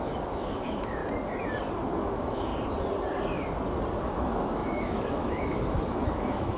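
Small birds chirping in short calls every second or so over a steady background noise.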